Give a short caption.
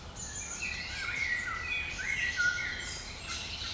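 Woodland birdsong: several birds singing and calling at once, a dense, overlapping chorus of chirps and trills.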